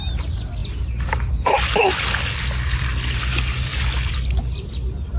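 Water poured from a bucket onto the base of a young plant on a dirt bank. Two loud splashes come about one and a half seconds in, then a splashing pour runs for about two and a half seconds.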